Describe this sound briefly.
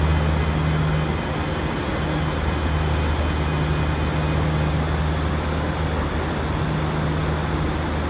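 Steady urban traffic and vehicle noise.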